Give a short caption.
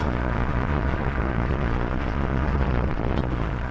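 Wind rushing over the microphone of a camera on a racing bicycle ridden at about 28 mph.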